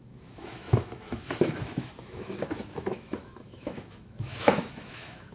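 Cardboard shoe boxes being handled and shifted: scattered light rustles and knocks, the loudest a little before the end.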